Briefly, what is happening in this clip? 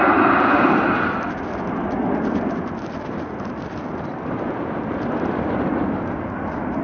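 Twin-engine jet airliner taking off and climbing out overhead: the jet engine roar builds steadily.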